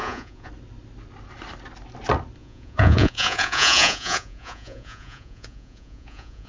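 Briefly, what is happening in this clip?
Cardboard being handled and worked by hand.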